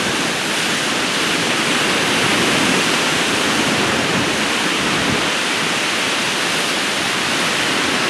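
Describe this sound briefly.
Ocean surf breaking on a beach: a continuous rushing wash of waves that swells gently a couple of times.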